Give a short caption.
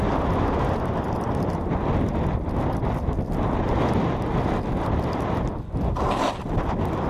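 Steady rushing noise of wind buffeting an action camera's microphone, mixed with a snowboard sliding fast over snow while it is towed on a rope.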